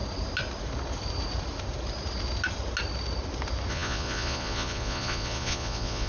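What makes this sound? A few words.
frying pan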